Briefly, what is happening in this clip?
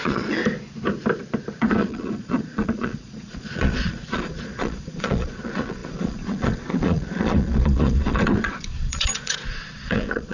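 Hand work on a truck's plastic wheel-well liner: irregular clicks, taps and rubbing as screws are backed out with a screwdriver.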